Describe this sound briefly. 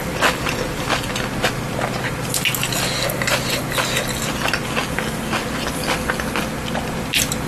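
Close-miked bites and chewing of a Gourmet crispy hot dog, its fried batter crust giving irregular crisp crackles.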